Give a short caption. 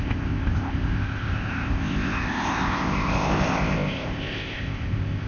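Road traffic with a steady low rumble.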